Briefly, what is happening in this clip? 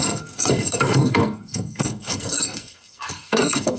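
Hand tools on the pickup's rear shock absorber mounting bolts: a ratchet wrench clicking in short, even runs, mixed with metal clinks and knocks, broken by brief silent gaps.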